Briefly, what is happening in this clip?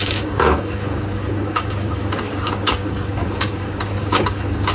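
Screwdriver and fingers working screws out of a sheet-metal heater housing: scattered small metallic clicks and ticks.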